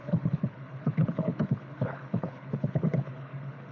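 Typing on a computer keyboard: several short runs of quick key clicks with brief pauses between them, over a steady low hum.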